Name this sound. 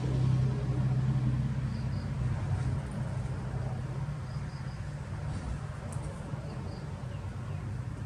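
engine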